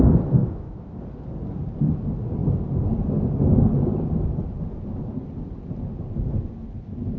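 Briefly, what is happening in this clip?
Rolling thunder.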